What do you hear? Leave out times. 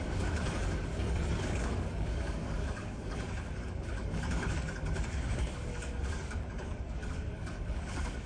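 Cabin noise inside a double-decker bus, heard from the upper deck: a steady low rumble from the engine and running gear.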